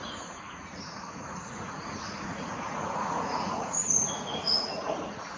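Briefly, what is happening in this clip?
Outdoor ambience: a steady background of insects.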